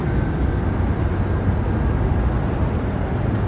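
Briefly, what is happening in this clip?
R62A subway train pulling out of the station.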